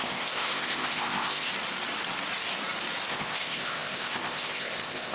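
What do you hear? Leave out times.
Horizontal pillow-type flow-wrapping machine running with a steady noisy hiss.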